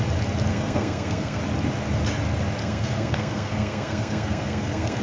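Sliced onions and chopped green chillies sizzling steadily in hot oil in a kadhai, with a few faint crackles.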